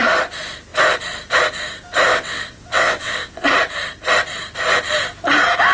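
A man gasping and hyperventilating in fast, heavy breaths, about one and a half a second, the later ones strained and voiced: a person in acute distress fighting for breath.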